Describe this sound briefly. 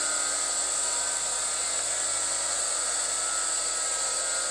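AC motor run from a variable-frequency drive, giving a steady high-pitched electrical whine over a hum that holds level throughout.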